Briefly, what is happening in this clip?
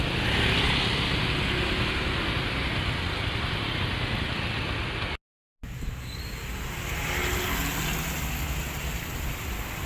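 Motor vehicles running, with low engine hum under a steady rushing noise.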